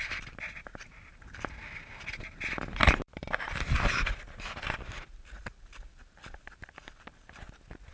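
Crampons crunching and scraping on glacier ice in irregular footsteps. About halfway through there is a louder knock followed by close rubbing and scraping of gloves or clothing against the camera.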